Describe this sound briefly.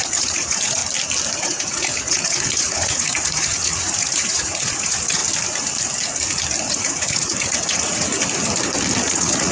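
Steady rain falling through trees.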